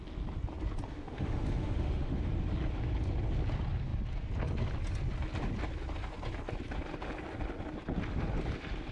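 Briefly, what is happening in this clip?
Mountain bike riding down a dirt trail: wind buffeting the chest-mounted GoPro over the rumble of the tyres, with scattered knocks and rattles from the bike over bumps.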